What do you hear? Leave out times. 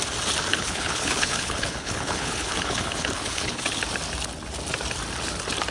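Dry fallen leaves crunching and rustling under the tyres of an RC crawler truck and the footsteps of someone walking after it, many small crackles over a steady rustle.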